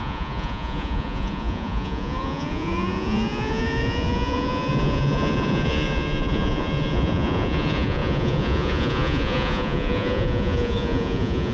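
A vehicle's motor whine that rises smoothly in pitch over about three seconds, holds steady, then slowly falls, over steady traffic noise.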